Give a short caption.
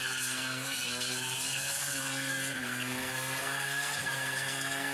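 Holden VS Calais doing a burnout: its engine is held at high revs while the rear tyres spin and squeal.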